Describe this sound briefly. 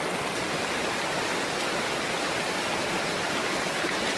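Shallow river rushing steadily over stones, with a few short clicks now and then.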